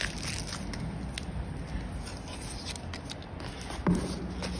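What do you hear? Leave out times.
Unpacking by hand: plastic wrapping, bubble wrap and paper crinkling and rustling.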